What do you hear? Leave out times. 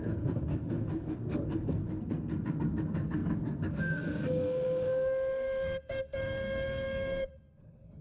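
Small 0-4-2T steam tank engine running along the track with a rhythmic clatter.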